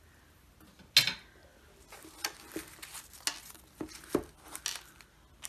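Scissors snipping through a ribbon tie: two sharp snips about a second and a half apart. After them come light rustling and small clicks as the ribbon is pulled off the wrapped package and the tag is handled.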